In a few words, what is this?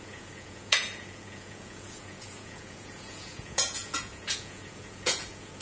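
dishes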